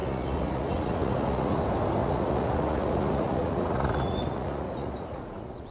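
Rural outdoor ambience: a steady low rush with a few faint, short bird chirps, fading out near the end.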